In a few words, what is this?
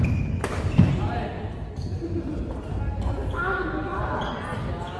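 badminton racket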